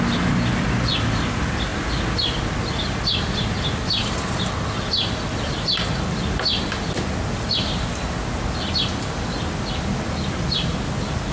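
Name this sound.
bird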